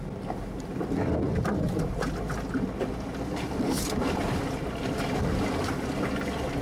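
Jeep driving slowly through mud and slush, heard from inside: engine and tyre noise with a wet, swishing rumble and a few knocks from the rutted trail.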